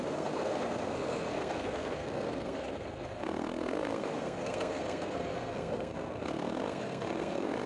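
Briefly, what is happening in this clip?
KTM 450 XC-F four-stroke single-cylinder dirt bike engine running under hard riding, revving up and down with the throttle and dropping off briefly a few times as the rider shuts off and gets back on the gas.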